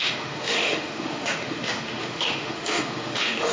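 Close-miked wet chewing and lip smacking of a mouthful of rice and dal, with sharp smacks coming irregularly about twice a second.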